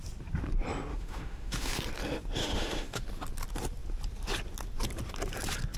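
Bare hands and feet scraping and gripping rough tree bark during a climb: many short crackles and rubs, with one sharp knock against the trunk about half a second in.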